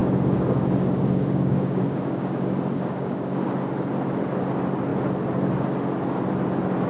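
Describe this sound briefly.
Motorboat engine running steadily while the boat is underway, a constant hum under the rush of water and wind past the hull.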